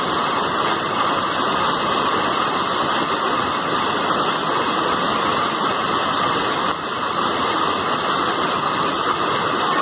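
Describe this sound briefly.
Fast-flowing brown floodwater rushing steadily: a loud, even roar of a river in spate with churning waves.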